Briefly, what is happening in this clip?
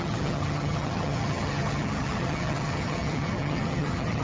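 Road traffic in a jam on a multi-lane highway: a steady rumble of idling and slowly moving vehicle engines and tyres.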